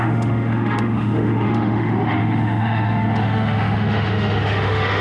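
Grumman TBM Avenger's radial engine and propeller droning as it flies past, the pitch slowly falling as it draws away.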